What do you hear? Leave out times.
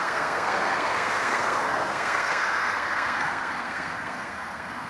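Four-engine Airbus A380 jet engines running on the ground: a steady rushing jet noise that swells and eases several times.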